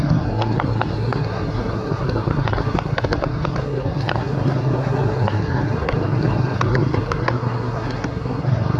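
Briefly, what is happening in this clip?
Motorcycle engine running at a steady cruising pace with wind and road noise, heard from on the moving bike, the engine's low hum holding even throughout.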